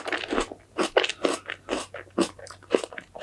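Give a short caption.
Close-miked chewing of a mouthful of strawberry fresh cream cake with a green grape.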